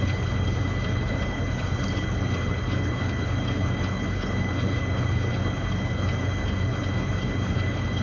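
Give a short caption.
Steady low hum inside a car's cabin, with a faint steady high-pitched whine above it.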